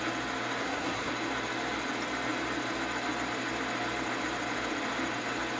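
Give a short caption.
Metal lathe running steadily while facing an aluminum workpiece, the tool power-fed across the face and shaving off chips. The motor and gearing give an even hum with a constant whine that does not change.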